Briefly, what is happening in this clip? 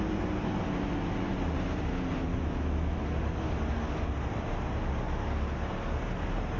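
Road traffic noise: a steady, heavy low rumble of passing buses and other vehicles.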